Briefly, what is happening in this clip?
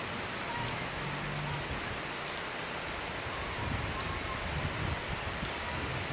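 Heavy rain pouring steadily, with a low rumble that comes and goes.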